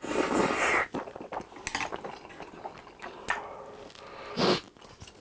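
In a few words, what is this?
noodle slurping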